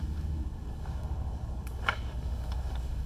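A few light clicks from the metal TriForce carpet stretcher as its pinner and handle are worked, one sharper tick about one and a half seconds in, over a steady low hum.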